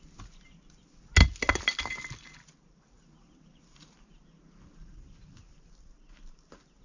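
Loose stones clattering against rock: a sharp knock about a second in, then a second or so of ringing clinks as the stones settle. Faint scattered ticks of small stones and footsteps on gravel run under it.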